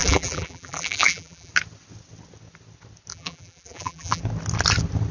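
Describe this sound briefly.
Shiba Inu's mouth noises close up: faint wet smacks and clicks of lips and tongue as it stirs from sleep.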